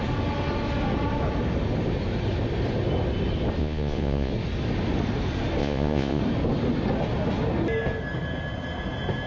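Passenger train coaches running on the track, heard from an open coach doorway: a steady rumble of wheels and rails. About eight seconds in, thin high squealing tones from the wheels come in as the train runs into the station.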